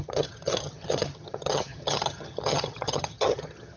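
Vegetable cleaver cutting celery into strips on a cutting board: a quick, uneven run of crisp crunches, each with a tap of the blade on the board, about three or four a second.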